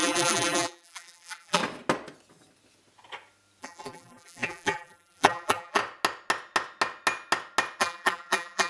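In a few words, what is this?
hammer and grinder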